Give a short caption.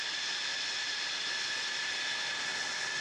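F-16 fighter's jet engine running on the ramp: a steady turbine whine with several high tones over a rushing hiss as the jet taxies.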